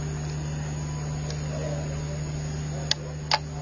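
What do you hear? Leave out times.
Insects chirring steadily at one high pitch, over a steady low hum.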